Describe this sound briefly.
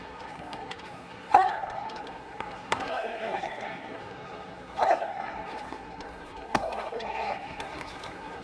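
A wheelchair tennis doubles rally on a hard court.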